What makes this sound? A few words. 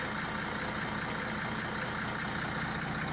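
diesel engine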